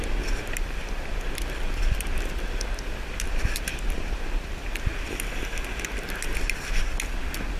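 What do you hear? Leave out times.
Sled sliding fast over snow: a steady scraping hiss of the snow under the sled, with many scattered clicks and crackles and a constant low rumble.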